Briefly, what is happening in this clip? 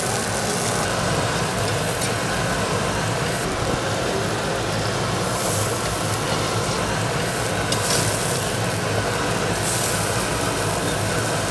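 Steady hiss and hum of tteokgalbi patties grilling over charcoal under a running metal extraction hood, the sizzle brightening now and then.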